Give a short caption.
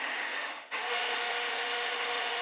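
Electric hand-blender chopper running as it blends garlic and ginger with a little water into a fine paste.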